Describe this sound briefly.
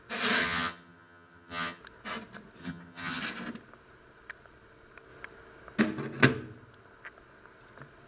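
Panasonic microwave oven running with a steady hum.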